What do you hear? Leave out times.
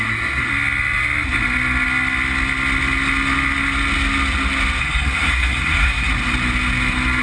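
Westfield Megabusa's Suzuki Hayabusa inline-four motorcycle engine running hard around a race track, its pitch rising and falling with throttle and gear changes.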